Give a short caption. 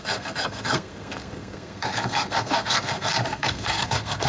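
Short, repeated scraping strokes of a small hand scraper on the edges of a painted ornamental frame, with a few brief pauses, distressing the paint so the dark base coat comes through.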